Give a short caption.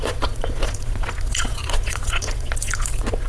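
Chewing and biting into salt-and-chili grilled shrimp, with scattered crunches and sharp clicks as shrimp shells are cracked and peeled by hand, over a faint steady low hum.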